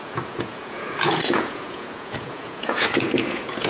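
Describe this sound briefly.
Scattered light clicks, taps and scrapes of small-parts handling as a soldering iron works on a small DC motor's wire terminal to desolder a wire.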